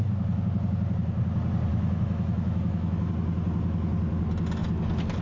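Chevy pickup engine running through open, uncapped exhaust headers while the truck drives slowly: a loud, steady, low exhaust rumble heard from inside the cab.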